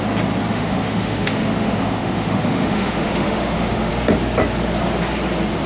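A steady low hum fills the room, broken by two sharp knocks close together about four seconds in.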